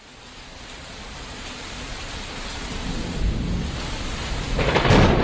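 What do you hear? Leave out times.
Rain and rumbling thunder fading in from silence and growing steadily louder.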